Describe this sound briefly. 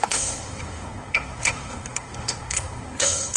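Torque wrench ratcheting on the steel coupling bolts of a vertical multistage pump's shaft coupling as they are torqued down. It gives irregular sharp clicks, with a few much louder clicks standing out.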